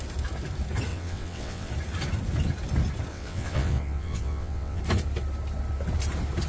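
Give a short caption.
Jeep running as it drives slowly over a rough dirt trail: a steady low engine rumble, with sharp knocks and rattles now and then as it bumps along.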